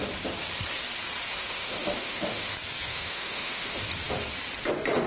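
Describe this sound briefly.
Fettuccine sizzling in a frying pan of rabbit ragù as it is lifted in with metal tongs and tossed, a steady hiss with soft knocks of tongs on the pan.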